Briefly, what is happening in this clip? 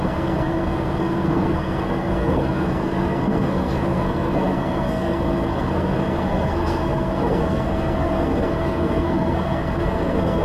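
KiHa 100 series diesel railcar running on the line, with a steady diesel engine drone over continuous wheel-and-rail rumble.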